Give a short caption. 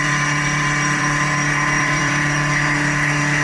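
Haas VF-2B CNC vertical machining center milling a round aluminium part with an end mill: a steady spindle hum with several held tones under a hiss of cutting.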